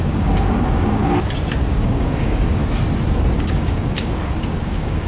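Scattered small metallic clicks and ticks from a precision screwdriver and steel tweezers handling tiny screws and a thin metal bracket inside an opened iPhone 7, over a low room hum. One sharper click comes just after the start, and a few more come about three and a half seconds in and near the end.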